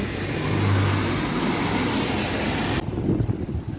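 Road traffic in the rain: a steady spray of car tyres on a wet road, with a passing car's engine hum about a second in. It cuts off abruptly about three seconds in, leaving a much quieter outdoor background.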